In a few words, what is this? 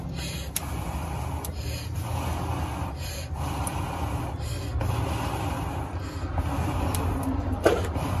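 fanning air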